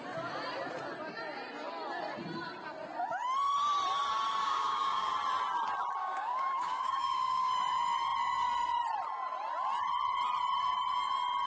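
Audience cheering and shouting. About three seconds in, a loud chorus of high-pitched voices rises and is held in long stretches, with short breaks.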